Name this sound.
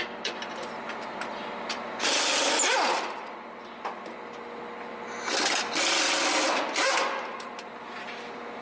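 impact wrench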